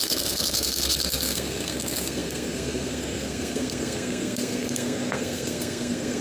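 A rapid rattle of a plastic packet being handled for about the first second and a half. Then a hand-held river stone grinds chili and salt on a flat rock, with a couple of sharp stone-on-stone clicks.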